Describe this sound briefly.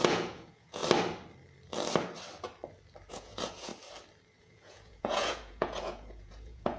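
Chef's knife slicing a white onion into thin half-moons on a plastic cutting board.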